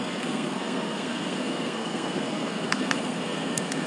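Steady background hiss with a few faint computer-keyboard key clicks, a pair about three seconds in and another pair near the end, as a spreadsheet formula is edited.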